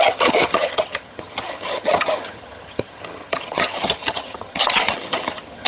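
Cardboard shipping box being opened by hand: packing tape tearing and cardboard flaps scraping and rustling, in irregular bursts, loudest about half a second in and again near the end, with one sharp click midway.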